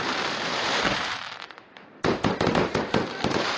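Aerial firework shells bursting in a display. Crackling haze from burning stars dies down, then about two seconds in a quick run of about ten sharp bangs goes off as a new salvo bursts, with crackling after it.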